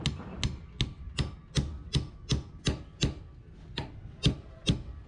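Claw hammer tapping on a motorcycle's side-stand mount, metal on metal. Quick, evenly spaced blows come about three a second, with one short pause about three and a half seconds in.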